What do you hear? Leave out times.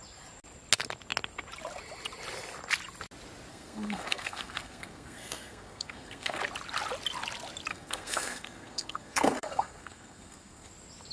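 Hands splashing and sloshing in shallow stream water, in irregular bursts with quieter gaps between.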